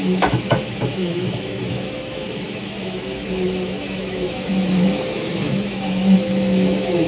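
Steady whirring hum of a running ceiling fan, with two sharp taps a little under half a second in.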